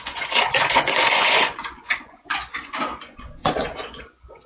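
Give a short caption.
Plastic seasoning sachet crinkling and being torn open by hand.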